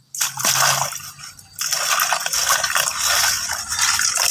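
Water splashing and sloshing in a metal basin as a batch of razor clams is washed by hand in shallow water, with short clicks among the splashes. It starts about half a second in and turns steady from about two seconds in.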